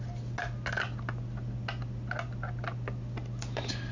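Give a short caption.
Plastic lid of a Now TV streaming box being pressed and fitted onto its plastic case by hand: a run of irregular sharp clicks and taps.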